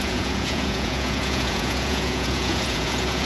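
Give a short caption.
Heavy engines of a concrete mixer truck and a concrete pump running steadily while wet concrete is discharged down the mixer's chute into the pump hopper.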